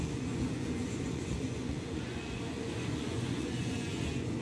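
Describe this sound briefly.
Passenger coaches of a Thai express train moving slowly alongside the platform: a steady low rumble and hum of the train.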